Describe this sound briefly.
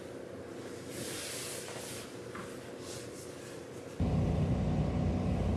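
Soft rustling as a hand strokes a large dog's fur.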